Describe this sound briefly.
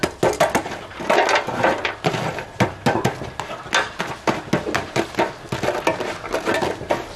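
Metal tongs raking burning charcoal in a steel mangal: a dense run of clinks, scrapes and knocks of the brittle coals against each other and the metal.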